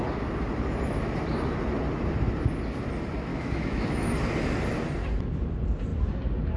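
Approaching R211 subway train, a steady rumble of wheels on rail with a few sharp knocks. About five and a half seconds in the sound turns duller as the rumble of another train coming into an underground station takes over.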